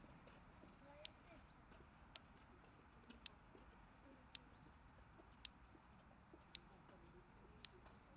Electrical fence near a pedestrian way. A young child is astonished of my recording.
Ottignies-Louvain-la-Neuve, Belgium, 11 March 2016, ~20:00